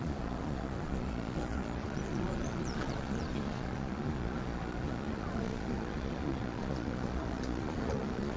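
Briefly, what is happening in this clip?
Steady ambience of a busy city square: a continuous hum of bus and car traffic mixed with a murmur of distant crowd voices.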